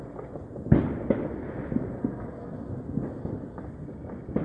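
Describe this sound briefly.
Homemade sorbitol and potassium nitrate rocket motor in a PVC casing: irregular crackling while the fuse burns.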